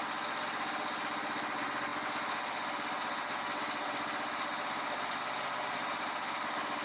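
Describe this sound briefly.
Royal Enfield air-cooled single-cylinder four-stroke engine running steadily at a raised idle, its carburetor just adjusted to the correct air-fuel mixture.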